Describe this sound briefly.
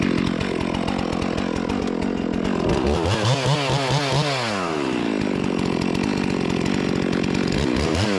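Chainsaw running at high revs as it cuts into a tree trunk.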